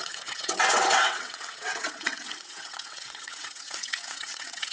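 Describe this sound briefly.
Water splashing and running, with scattered clicks and knocks.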